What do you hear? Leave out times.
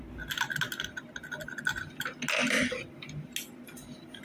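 Light scratching and small clicks of metal tweezer tips working over a circuit board around a chip's pins. The work is sparse.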